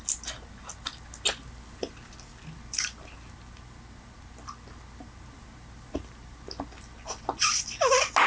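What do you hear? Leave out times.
Bubble gum being chewed with the mouth close to the microphone: irregular wet smacks and clicks.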